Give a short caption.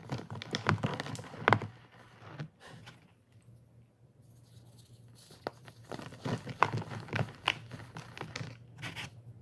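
Pressed baking soda blocks being crushed and crumbled by hand: six bouts of crunchy crackling and crumbling, with short pauses between them.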